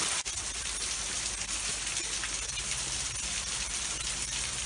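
Water falling from the broken end of a stone aqueduct onto rocks: a loud, close splashing hiss that drops suddenly about half a second in to a fainter, steady hiss.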